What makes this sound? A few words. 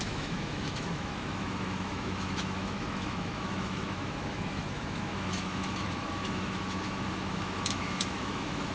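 vehicle engine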